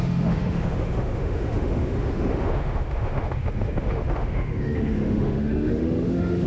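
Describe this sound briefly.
Wind rushing over the microphone of a BMW C-Evolution electric scooter in motion.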